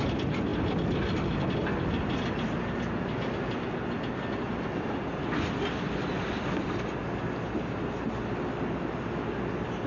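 Chicago 'L' rapid-transit train running through a station: a steady rumble with wheel clatter on the rails. A two-note tone sounds near the end.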